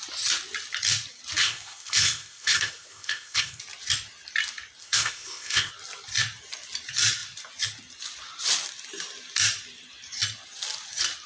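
Ceiling fan's metal downrod being twisted by hand into the fan motor's mount, giving irregular clicks and knocks about two a second.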